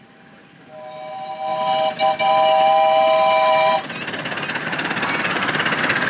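Miniature steam locomotive sounding its whistle: a steady three-note chord held for about three seconds, broken twice briefly, then cut off sharply. After it comes a steadily rising running noise as the locomotive and its train come past.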